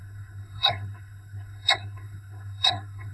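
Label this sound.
clock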